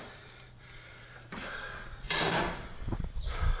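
Rustling and handling noise as the camera is moved: a brief scraping rush a little past two seconds in, then low bumps, over a faint steady hum.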